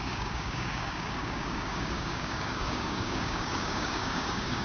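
Small sea waves washing steadily against breakwater boulders, with wind rumbling on the microphone.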